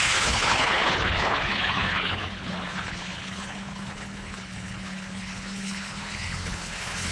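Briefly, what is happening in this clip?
SUVs driving slowly along a muddy trail, engines running at low speed and tyres splashing through puddles.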